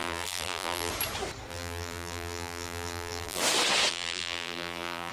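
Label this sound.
rifle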